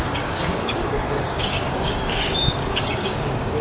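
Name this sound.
insect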